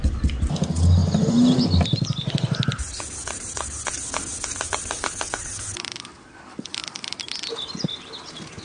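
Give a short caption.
Birds calling in an outdoor nature ambience.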